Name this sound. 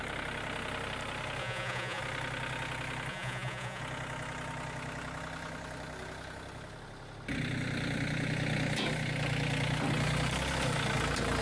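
tractor engine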